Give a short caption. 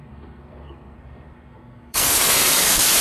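Low, steady background noise.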